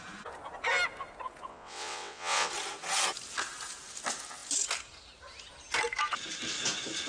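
Wood being chopped with an axe: two rasping strokes, then three sharp chops about half a second apart, then two quick knocks close together near the end as a hatchet splits small pieces of wood.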